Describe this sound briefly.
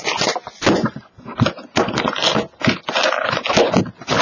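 Clear plastic shrink-wrap being torn and pulled off a cardboard trading-card box, crinkling and crackling in dense, irregular bursts, with the box being handled.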